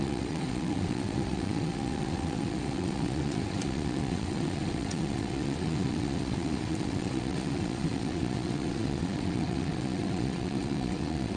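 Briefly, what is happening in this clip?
Steady cabin noise of an airliner on its landing approach, heard from a window seat: a constant low drone of engines and rushing air, with a faint high whine above it that sinks slightly in pitch.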